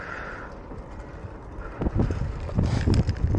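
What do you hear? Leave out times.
Bicycle being ridden over rough, patched tarmac: a constant low road rumble with rattles and knocks from the bike.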